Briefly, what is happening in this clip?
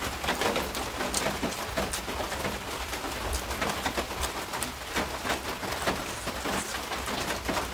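Close-miked eating by hand: chewing, lip smacks and small wet clicks of rice, fish and fried egg, over a steady hiss of rain.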